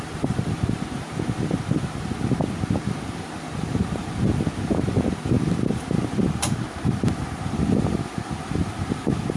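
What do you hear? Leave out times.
Air from a running fan buffeting the microphone: a continuous low, uneven rumble.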